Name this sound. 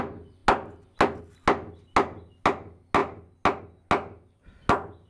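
hammer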